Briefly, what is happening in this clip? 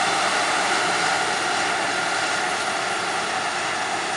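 Claas Lexion combine harvester running steadily under load while threshing, unloading grain through its auger into a trailer driven alongside, with the tractor's engine mixed in. Loud, even machine noise with a steady whine in it.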